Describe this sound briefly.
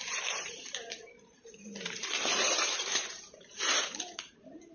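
Leaves rustling and crinkling in about six short, irregular bursts.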